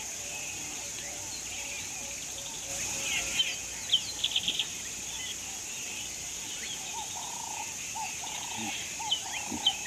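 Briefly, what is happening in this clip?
Morning bird chorus: many birds chirping with short rapid trills, over a steady high-pitched insect drone.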